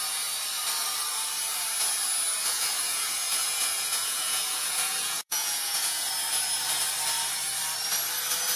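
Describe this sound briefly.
Electric angle grinder with a sanding disc grinding and smoothing a steel sword blade cut from a motorcycle brake rotor. The motor's high whine wavers up and down as the disc is pressed onto the metal and eased off.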